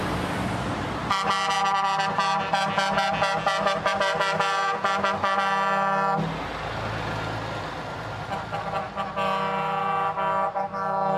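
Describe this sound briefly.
Heavy trucks' diesel engines running.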